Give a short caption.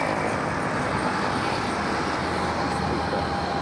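Road traffic noise: a steady hum of passing cars and engines.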